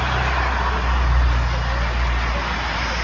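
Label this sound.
electric train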